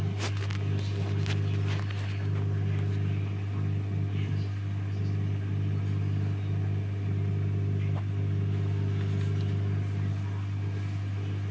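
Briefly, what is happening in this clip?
Low, steady hum of a reef aquarium's pump, picked up close to the tank glass.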